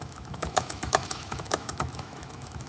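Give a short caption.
Typing on a computer keyboard: a quick, irregular run of key clicks as a sentence is typed out.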